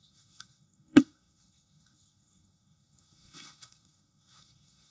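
A machete striking a charred bamboo tube: one sharp, loud crack with a short ring just under a second in, then softer cracking and rustling as the bamboo splits open around three seconds in.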